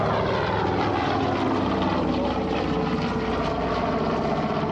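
North American B-25 Mitchell's twin Wright R-2600 radial engines and propellers droning loudly in a low pass overhead. The pitch drops over the first couple of seconds as it goes by, then holds steady.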